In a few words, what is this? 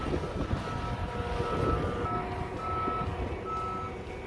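backup alarm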